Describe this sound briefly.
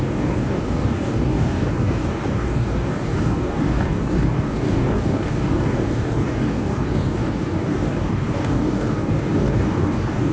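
Steady road noise of a car travelling at freeway speed: tyre and wind rush, heaviest in the low end.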